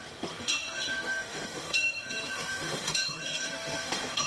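Steam locomotive moving slowly along the station platform, its bell ringing about once every second and a quarter over the clank of the running gear.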